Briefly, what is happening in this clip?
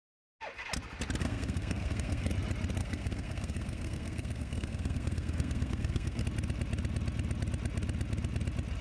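Triumph Tiger Explorer 1200 three-cylinder motorcycle running at a steady pace while being ridden.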